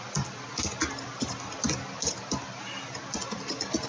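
Computer keyboard being typed on: a string of faint, separate key clicks at an irregular pace.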